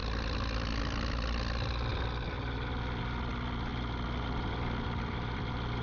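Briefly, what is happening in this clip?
Zetor 5211 tractor's three-cylinder diesel engine running steadily.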